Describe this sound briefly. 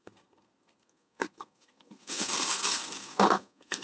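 Scattered light taps and scrapes of a plastic bench scraper cutting bun dough on a worktop, with dough pieces set down on a kitchen scale.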